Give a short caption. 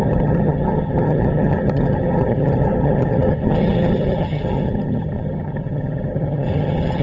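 Can-Am ATV engine running under throttle while the machine is ridden through water, with water splashing and spraying against the wheel well.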